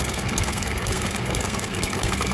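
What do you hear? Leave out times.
Microcosm M94 hit-and-miss model engine running, with a steady mechanical whir and sharp clicks of its firing strokes coming at uneven intervals.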